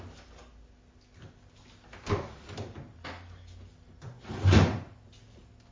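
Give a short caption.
Fridge door opened and shut with groceries set down on its shelves: a string of separate knocks and clunks.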